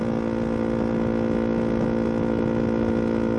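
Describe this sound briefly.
A road vehicle's engine pulling up through the gears.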